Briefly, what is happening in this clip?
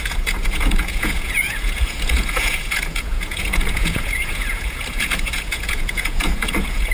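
Eight-oared rowing shell under way: water rushing and splashing along the hull, with scattered knocks from the oars and boat, over a low rumble of wind on the microphone.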